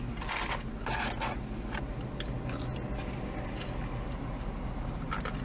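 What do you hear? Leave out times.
Close-up eating sounds: crunching and chewing of fried fast food.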